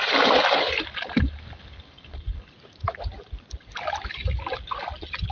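A weighted cast net lands on shallow water with a splashing rush lasting about a second. Softer sloshing and dripping follow near the end as the net is hauled in.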